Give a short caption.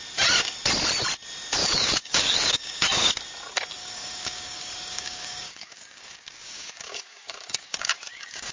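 Cordless drill driving drywall screws into gypsum board.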